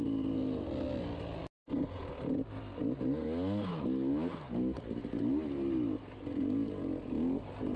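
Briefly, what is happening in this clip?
Off-road dirt bike engine revving up and down over and over as it picks its way over rough, rocky ground.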